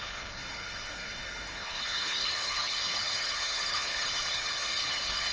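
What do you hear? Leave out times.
Handheld hot-air tarpaulin welder running, its motor giving a steady high-pitched whine with many tones over a rush of noise.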